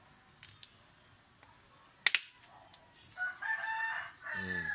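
A rooster crows once through the last second and a half or so. About two seconds in there is a single sharp click or knock, the loudest sound here.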